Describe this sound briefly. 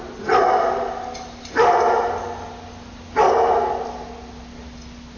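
Dog barking in a tiled room.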